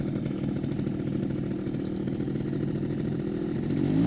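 Paramotor trike engine idling steadily, then revving up near the end, pitch rising and getting louder, as the throttle opens to pull the wing up for take-off.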